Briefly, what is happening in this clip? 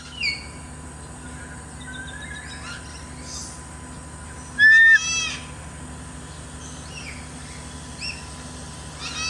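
Bird calls.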